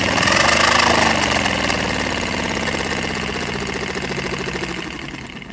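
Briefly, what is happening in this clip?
Paper-and-card V-twin compressed-air model engine running on air, a fast string of exhaust puffs with air hiss.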